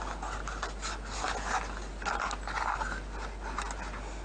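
Thin cardboard packaging box being opened and handled by hand, its flap and sides scraping and crinkling, with a few short sharp crackles about a second and a half and two and a half seconds in.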